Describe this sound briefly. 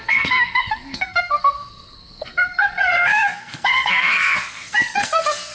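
An animal calling.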